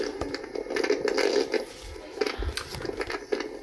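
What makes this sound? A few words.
rustling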